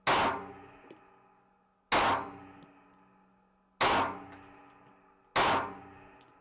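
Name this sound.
pistol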